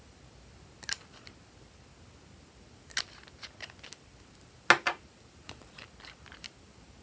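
Sharp clicks and taps of glass nail polish bottles and their caps being handled and screwed. There are a few separate clicks, the loudest about four and a half seconds in, then a run of lighter ticks.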